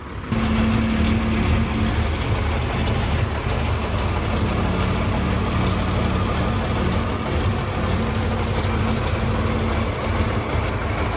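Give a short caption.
The tractor puller's Ford diesel engine, which the owner takes for a 380 Ford Cargo engine with a big Bosch injector pump, running at idle.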